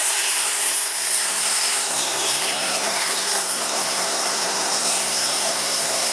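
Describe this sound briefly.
Evolution R210SMS mitre saw's multi-material blade cutting through a pine block.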